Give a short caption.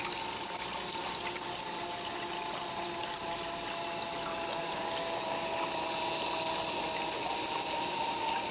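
Reef aquarium's water circulation running: a steady trickling and splashing of water, with a faint steady hum underneath.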